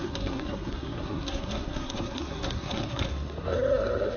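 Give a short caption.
Steady wind and road noise from riding an electric bike.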